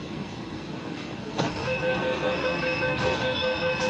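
Delhi Metro train running and braking into a station. About one and a half seconds in it gets louder, and a steady high squeal with several pitches sets in as the train slows to a stop.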